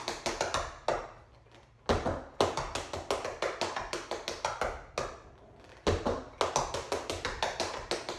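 Tap shoes striking a bamboo floor mat in fast runs of taps in a triplet rhythm. The taps come in three bursts, with brief pauses about a second in and about five seconds in.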